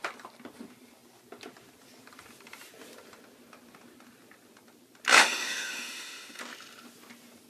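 Hand handling on a sump basin lid: light taps and faint scraping as debris is brushed off, with a sharp knock about five seconds in that rings and fades over a second or so.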